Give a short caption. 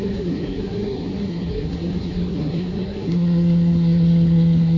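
Jet airliner's turbofan engine heard from inside the cabin over the wing as the plane taxis on the runway before take-off: a steady low drone and hum.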